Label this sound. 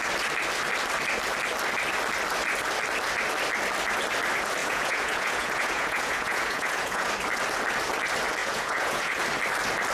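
crowd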